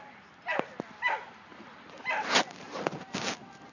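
A dog barking several times, sharp and loud, over a low background of outdoor crowd noise.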